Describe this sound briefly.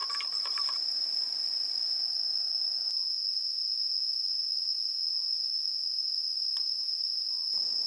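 Insects chirring without a break in a steady high-pitched tone.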